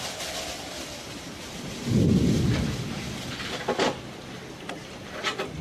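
Low rumble of distant thunder, about two seconds in and lasting a second or so, over a steady hiss of an approaching rainstorm. Two short, sharp sounds come later.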